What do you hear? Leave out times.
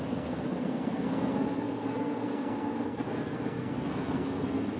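Race car engines idling and running slowly on the track under a caution, a steady low drone with the odd short rise in pitch from a throttle blip.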